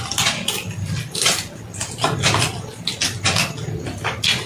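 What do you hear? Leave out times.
Close-up eating sounds: a string of soft, irregular chewing clicks and lip smacks as rice and chicken are eaten by hand, with fingers mixing rice on a glass plate, over a faint low hum.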